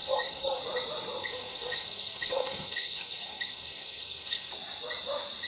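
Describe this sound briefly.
Night chorus of crickets and other insects: a steady high-pitched chirring.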